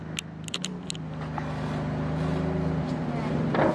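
A motor vehicle engine running close by, a steady low hum that slowly grows louder. A few light clicks in the first second, and a short scrape near the end.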